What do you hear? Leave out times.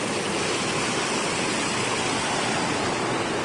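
Water rushing steadily over the rock lip of a waterfall, heard close up right where it starts to fall.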